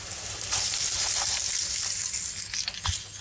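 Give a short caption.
Cabbage and carrot fritters sizzling in hot oil in a nonstick frying pan as they are turned over with a silicone spatula.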